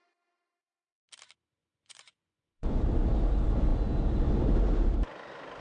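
Strong dust-storm wind buffeting the microphone: a loud gusty rush, heavy in the low end, that starts suddenly about three seconds in and drops away sharply near the end to a softer wind hiss. Before it, two short clicks sound in near silence.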